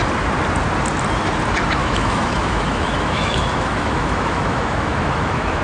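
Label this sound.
duck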